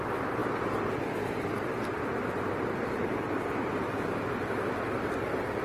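Steady outdoor background noise: an even hum of traffic, with no distinct events.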